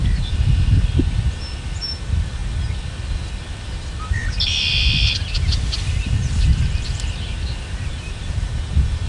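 Low, uneven rumble of wind on the microphone in a marsh, with a distant songbird giving one short, high trill about four and a half seconds in and a few faint chips after it.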